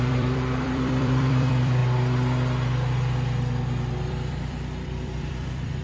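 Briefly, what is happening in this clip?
Scag Tiger Cat II zero-turn mower running steadily at mowing speed with its blades cutting grass.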